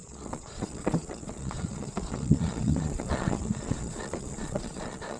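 Mountain bike clattering over a rough, rocky trail: irregular knocks and rattles from the bike and tyres hitting rocks, over a low rumble.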